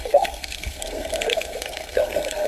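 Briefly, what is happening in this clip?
Underwater sound picked up by a camera while snorkeling over a reef: water sloshing and bubbling against the housing.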